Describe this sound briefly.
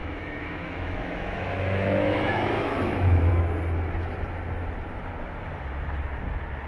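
Cars driving past on a rain-soaked road, tyres on the wet surface, with a steady wash of heavy rain behind.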